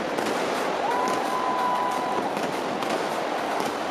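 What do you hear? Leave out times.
A large arena crowd cheering and whistling in a dense, steady roar.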